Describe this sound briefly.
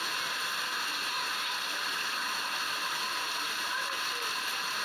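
Rushing water of a waterfall cascade, heard close as a loud, steady hiss.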